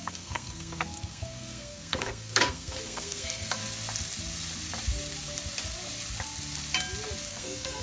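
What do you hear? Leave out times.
Sliced sausages and onions sizzling in a nonstick wok, stirred with a wooden spatula that scrapes and knocks against the pan.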